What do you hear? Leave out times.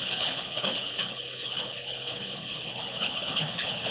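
Compact JCB telehandler's diesel engine running steadily under load as it pushes a grading attachment through loose soil, getting slightly louder as it comes closer, with a steady high-pitched hiss over it.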